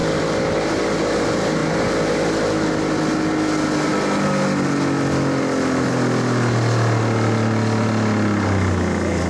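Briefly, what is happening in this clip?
Evinrude outboard motor running with the boat under way, over the rush of wind and wake.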